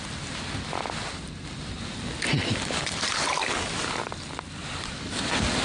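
Wind buffeting the microphone, with handling noise as a bream is unhooked from the jig and let go at the ice hole. The louder noisy surges come about two and a half and five and a half seconds in.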